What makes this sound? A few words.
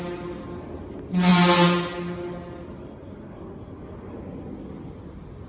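air horn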